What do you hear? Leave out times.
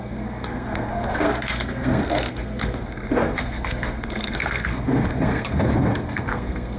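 Small objects being handled: an irregular string of light clicks, taps and knocks.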